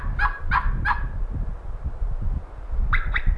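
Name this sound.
turkey yelp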